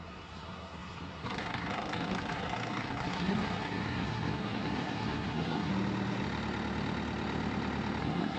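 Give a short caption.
Old International 554 tractor's engine running at a steady idle-like note.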